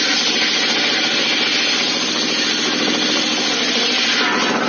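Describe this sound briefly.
Homemade circular saw bench driven by a single-cylinder diesel engine (dompeng), running continuously as a long timber is ripped lengthwise through the blade.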